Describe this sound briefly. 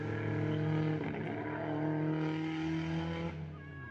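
Rally cars at high revs climbing a hill road: one engine builds steadily as it approaches.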